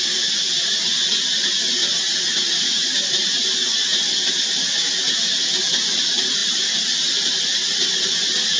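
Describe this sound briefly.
Steady high-pitched drone of insects, unchanging throughout.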